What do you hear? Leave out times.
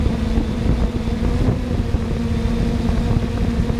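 3DR Solo quadcopter's motors and propellers humming steadily, heard close up from the drone's own camera, with wind noise on the microphone.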